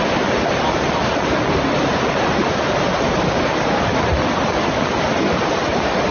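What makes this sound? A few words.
waterfall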